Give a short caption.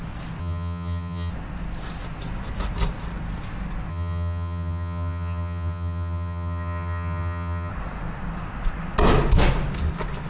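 Knife and iguana carcass handled on a wooden cutting board.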